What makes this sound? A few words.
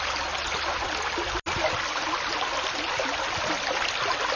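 water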